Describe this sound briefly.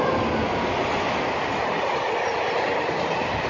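Freight train of covered wagons passing at speed under the catenary.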